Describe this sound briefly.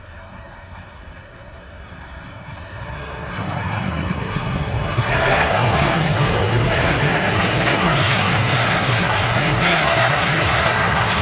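Jet engines of a jetBlue airliner just after touchdown.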